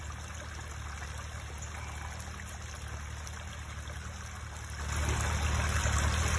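Low, steady engine drone of off-road side-by-side UTVs, growing louder about five seconds in.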